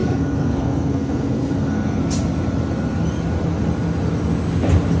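Industrial laundry machines running in a large hall: a steady mechanical hum with a few constant tones, and a brief hiss about two seconds in.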